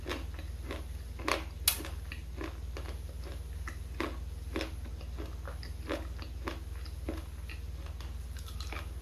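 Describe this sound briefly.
Close-miked biting and crunching of a hard, dry red-and-black bar, with chewing. Crisp crunches are scattered throughout.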